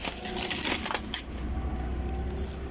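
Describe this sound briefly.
Plastic packaging and bubble wrap crinkling and tearing as parcels are unwrapped by hand, in irregular crackles.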